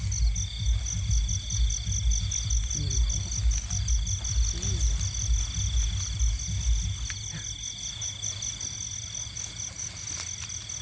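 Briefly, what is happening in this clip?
Night insects calling in tall grass.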